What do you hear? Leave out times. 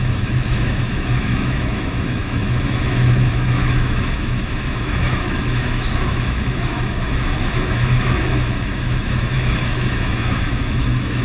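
Autorack freight cars rolling past at track side, a steady low rumble of steel wheels on rail.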